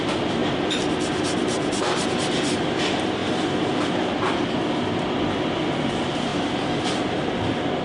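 Steady mechanical hum of kitchen ventilation, with a few light clicks and scrapes of a microplane grater against a stainless steel bowl as garlic is grated and pushed off it.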